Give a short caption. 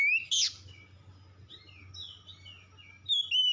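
Oriental magpie-robin singing.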